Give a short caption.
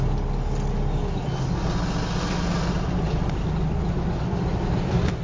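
Onboard sound of a Scania OmniCity N94UD double-decker bus under way: the five-cylinder diesel engine drones steadily, its pitch gliding up and down, and the interior rattles and clicks.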